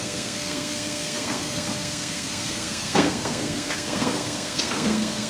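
Mucking loader working its digging arm: a steady hiss with three sharp metallic knocks, one at the start, one about two and a half seconds in and one about four and a half seconds in.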